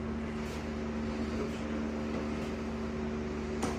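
A steady machine hum, with a few faint metallic ticks and one sharper metal clink near the end.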